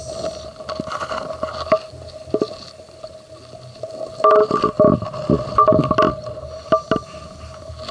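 Underwater sound of a scuba dive: a steady hum throughout, with bursts of bubbling and crackling from about halfway in, typical of a diver exhaling through a regulator.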